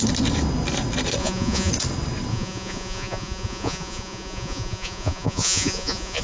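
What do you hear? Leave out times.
Light handling noise: scattered clicks and small rattles.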